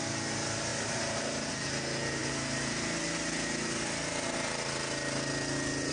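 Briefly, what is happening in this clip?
Small portable generator engine running steadily at a constant speed, loud and close.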